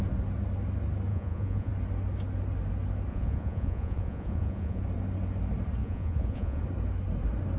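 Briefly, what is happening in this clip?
Steady engine and road noise inside a moving car's cabin, a constant low rumble.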